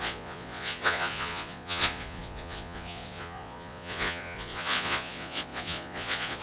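Baking parchment paper crinkling and rustling in irregular crackles as hands roll a baked zucchini sheet up inside it.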